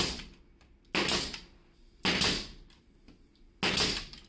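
Pneumatic trim nailer firing four times, about a second apart, driving nails through baseboard trim into the wall; each shot is a sharp crack with a short tail.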